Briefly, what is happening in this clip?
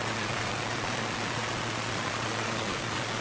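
Steady hissing noise with a constant low hum underneath, unchanging throughout.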